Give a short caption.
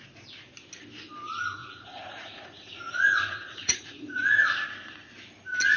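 A bird calling.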